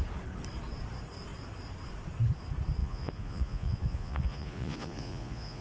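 An insect calling in a rapid, even, high-pitched pulsing, with low rumbling and a few sharp clicks underneath.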